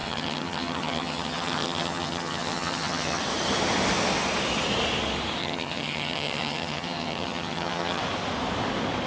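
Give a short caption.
Fountain water splashing: a steady rushing hiss with slow swells.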